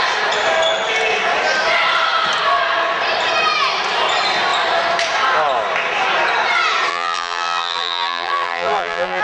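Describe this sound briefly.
Basketball bouncing on a gymnasium's hardwood floor during live play, over continuous voices from players and the crowd in the gym.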